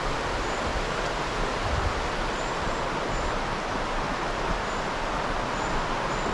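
River water pouring over a waterfall and its rapids: a steady, even rush.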